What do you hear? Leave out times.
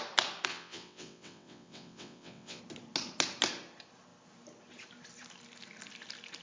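Hands patting and slapping a lump of wet stoneware clay.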